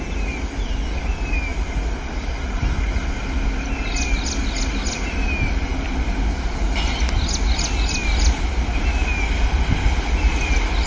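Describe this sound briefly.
Small birds calling.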